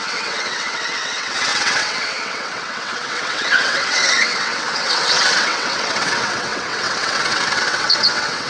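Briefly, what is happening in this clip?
Go-kart engine running under throttle from the driver's seat, its pitch rising and falling through the corners, with tyres squealing on the smooth track.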